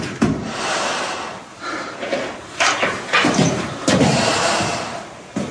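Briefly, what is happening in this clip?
A man breathing hard through a half-face respirator mask.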